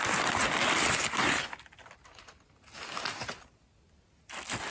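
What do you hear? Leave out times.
Crumpled newspaper and bubble-wrap packing crinkling as a gloved hand digs through it and lifts a wrapped object out of a cardboard box. The rustling comes in three spells with short quiet gaps between them.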